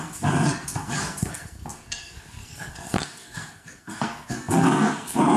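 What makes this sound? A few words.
dog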